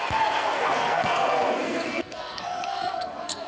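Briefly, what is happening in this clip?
Arena basketball game sound: a ball bouncing on a hardwood court with many sharp knocks, mixed with voices from the crowd and players.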